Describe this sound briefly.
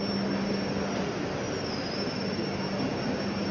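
Steady background noise of a large, busy exhibition hall: an even rumble with a constant faint high whine and a low hum that drops out and returns a couple of times.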